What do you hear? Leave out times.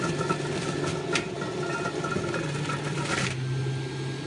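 Breville centrifugal juicer's motor running steadily at a low speed setting as carrots are shredded.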